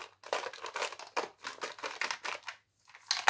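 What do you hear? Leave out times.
Clear vinyl toy bag being handled and opened by hand, with crinkling and rustling plastic.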